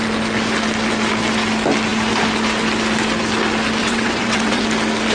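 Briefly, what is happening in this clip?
Shell-on shrimp sizzling in butter in a skillet while being stirred with a wooden spatula, over a steady low hum.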